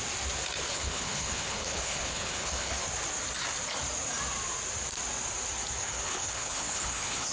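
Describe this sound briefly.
Steady high-pitched drone of insects outdoors, with scattered sharp clicks and scrapes of fish being cut and cleaned on a fixed blade.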